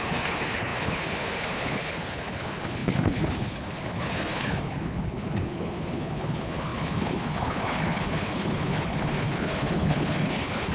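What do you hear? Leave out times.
Indoor fountain's water jets splashing back into a shallow pool, a steady rush of falling water, with a murmur of people's voices under it.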